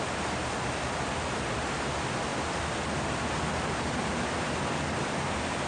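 River water rushing steadily over rocks, an even hiss with no breaks.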